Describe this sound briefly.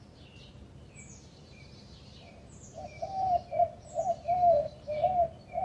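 Birds calling in a garden.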